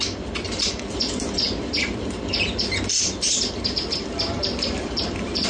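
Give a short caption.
Pet ringneck parakeet calling in its cage.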